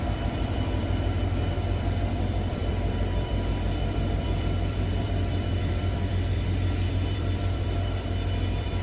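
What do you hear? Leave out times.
WDP4D diesel locomotive's EMD two-stroke engine running with a steady low throb, over a thin steady high whine, as the locomotive creeps past.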